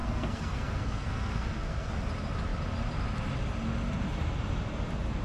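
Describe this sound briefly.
Road traffic passing close by.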